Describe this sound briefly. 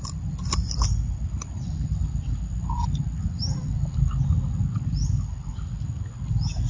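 Macaque biting and chewing a piece of green fruit.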